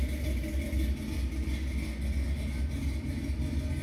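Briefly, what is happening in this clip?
1969 Plymouth Road Runner's V8 engine idling steadily, with a deep rumble from the exhaust.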